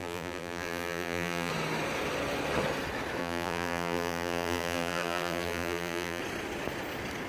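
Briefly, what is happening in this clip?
Steady outdoor background noise of traffic and wind.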